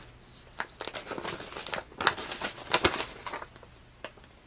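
Paper rustling and crinkling as a letter is pulled out of an envelope and unfolded, a run of small crackles that dies away near the end.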